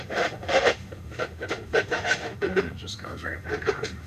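Hands handling a hollow, hand-painted skull-shaped box that opens up: a quick run of short scrapes, rubs and light taps as it is turned and its parts are worked.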